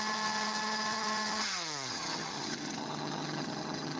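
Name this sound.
chainsaw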